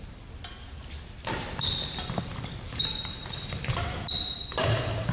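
Badminton rally on a gym floor: sneakers squeaking sharply several times and sharp smacks of racket on shuttlecock. It starts about one and a half seconds in after a quiet start.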